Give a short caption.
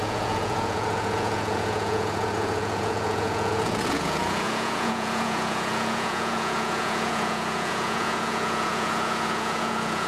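Truck-mount carpet cleaning machine's engine running steadily.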